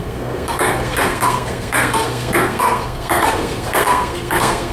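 Table tennis rally: the ball clicking back and forth off the rubber paddles and the table top, about two hits a second. Some bounces ring briefly.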